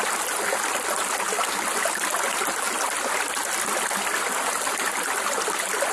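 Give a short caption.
Babbling brook: a small stream's water flowing in a steady, even rush with fine trickling.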